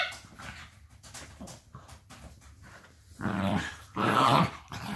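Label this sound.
dog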